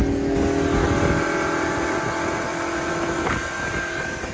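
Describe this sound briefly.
Mercury 115 outboard motor running steadily at cruising speed, pushing an aluminium fishing boat, with water rushing off the hull.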